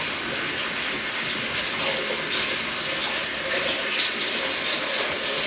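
Bathroom faucet running steadily into a sink basin, with a short knock near the end. The water is shut off abruptly right at the close.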